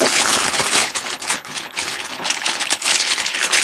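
Thin pink plastic bag crinkling and rustling as a heavy dome camera is pulled out of it, a busy crackle of small clicks.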